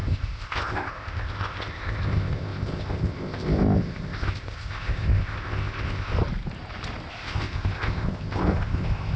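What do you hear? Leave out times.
Mountain bike riding down dirt singletrack, recorded on a camera mounted on the bike or rider: wind buffeting the microphone over a steady rumble of tyres on dirt, with frequent knocks and rattles from bumps.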